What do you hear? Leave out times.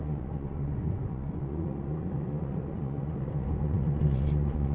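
Steady engine and road rumble inside a Kia's cabin, with a few faint clicks, while the car struggles and will accelerate no faster.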